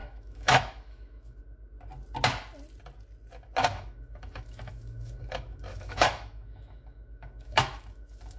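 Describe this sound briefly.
Hand masher mashing boiled ripe plantains in a glass bowl.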